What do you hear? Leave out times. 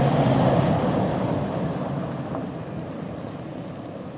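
A 4WD wagon driving past on a gravel road.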